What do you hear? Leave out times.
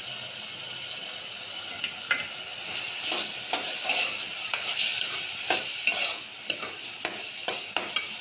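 Chopped tomato, onion and coriander stems frying in oil in an aluminium pot, sizzling steadily while being stirred.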